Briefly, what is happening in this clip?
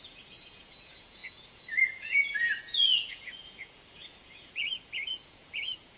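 Woodland birdsong: several birds chirping and trilling over a faint outdoor hiss.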